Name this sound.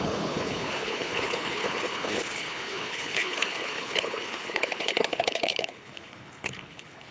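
stirring spoon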